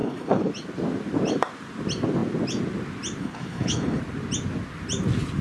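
A bird repeating a short high chirp about every third of a second, over a gusty low rumble. A single sharp click about one and a half seconds in.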